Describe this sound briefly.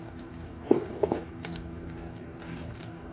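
Tissue paper rustling and crinkling as it is handled, in short bursts.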